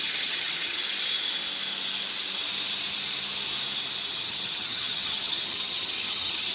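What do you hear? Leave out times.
Handheld power cutter cutting into a masonry wall.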